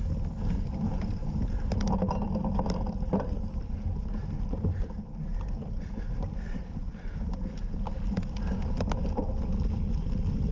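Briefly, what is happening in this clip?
Steady low rumble and rattling of a cyclocross bike riding over rough, muddy grass, with many small knocks as the wheels hit bumps. Wind buffets the microphone of the bike-mounted camera.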